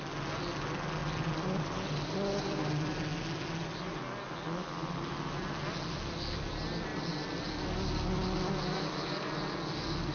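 A colony of honeybees buzzing in a dense swarm, many wingbeat tones overlapping into a continuous drone.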